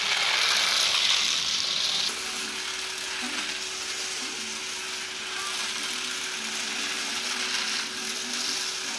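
Battery-powered Twister Tracks toy cars running on plastic track: small electric motors and gears whirring and rattling. It is loudest for the first two seconds as a car passes close by, then it settles to a steadier, quieter whir.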